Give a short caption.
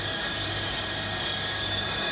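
Helicopter engine and rotor noise: a steady turbine whine over a pulsing low rotor throb.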